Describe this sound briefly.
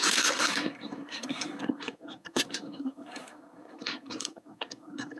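Sheet of printer paper rustling and crinkling as it is handled and folded.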